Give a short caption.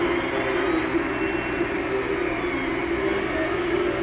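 Monoprice MP Select Mini 3D printer starting a print: over a steady whir.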